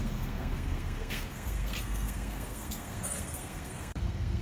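Low vehicle rumble with two brief hisses between one and two seconds in; a steadier low hum comes in near the end.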